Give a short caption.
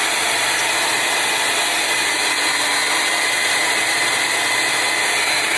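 Revlon handheld hair dryer running steadily on its cool setting: a constant rush of blown air with a faint hum, its tone shifting a little now and then as it is moved about.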